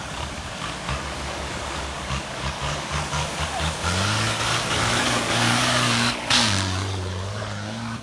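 A lifted off-road 4x4 pickup's engine revving hard over a loud hiss of tyres and flung dirt. The revs climb about four seconds in and are held high. The sound breaks off for a moment near seven seconds, then the revs drop and climb again, with another dip near the end.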